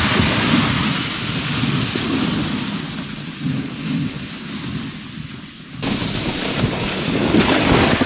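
Wind noise on the microphone over the hiss and scrape of a plastic ice-fishing sled dragged over packed snow. The sound changes abruptly about six seconds in.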